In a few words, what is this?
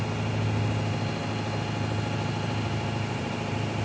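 boat engine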